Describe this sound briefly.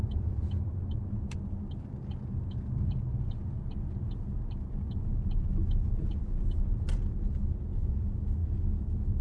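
Cabin noise inside a moving 2023 Opel Grandland GSe plug-in hybrid: steady tyre and road rumble.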